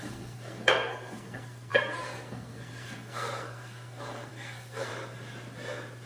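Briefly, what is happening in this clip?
A man breathing hard in a quick, even rhythm while doing kettlebell goblet squats mid-workout, with a few sharp knocks and a steady low hum underneath.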